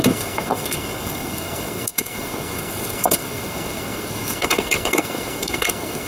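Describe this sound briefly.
Scattered light clicks and knocks of parts being handled while an HHO electrolyser cell is stacked: the top end plate and a painted metal support frame are set onto the stack of stainless steel plates between threaded rods.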